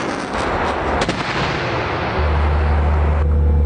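Rocket launch from an M270 multiple rocket launcher: a long, loud rushing noise from the rocket motor. About two and a half seconds in, a heavy low rumble joins it, and both cut off abruptly near the end.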